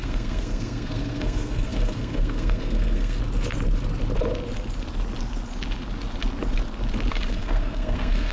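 Mountain bike rolling along a dirt trail: a steady low rumble of wind and tyre noise on the microphone, with scattered clicks and rattles from the bike over the ground.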